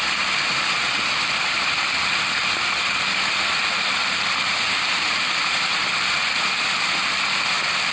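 Pond fountains spraying, a steady rush of water jets falling back onto the water surface, with a single sharp click near the end.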